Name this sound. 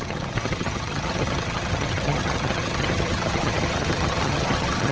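vehicle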